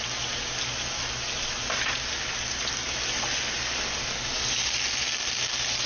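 Pork belly, kimchi and grilling cheese sizzling on a hot griddle: a steady frying hiss that grows stronger about four seconds in, with a couple of faint clicks of chopsticks on the plate.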